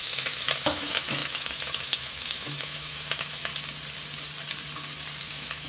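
Sliced onions and green chillies sizzling in hot mustard oil with panch phoron, with scattered crackling pops; the sizzle gradually eases as it goes on.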